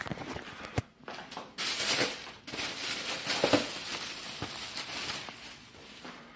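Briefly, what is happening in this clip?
Plastic grocery bags crinkling and packages and jars being handled and set down on a cupboard shelf.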